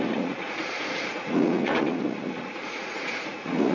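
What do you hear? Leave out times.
Subaru Impreza WRX STi rally car's turbocharged flat-four engine, heard inside the cabin.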